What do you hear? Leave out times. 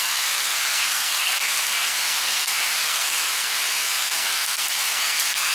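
Steady rain falling on rainforest foliage, with scattered sharp ticks of individual drops close by and faint chirps now and then.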